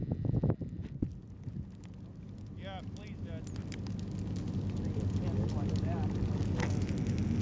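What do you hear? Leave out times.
Dry grass burning in a prescribed burn, crackling and hissing.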